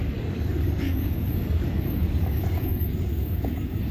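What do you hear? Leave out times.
Intermodal freight train cars, double-stack container well cars and trailer flatcars, rolling past close by with a steady rumble and clatter of steel wheels on the rails.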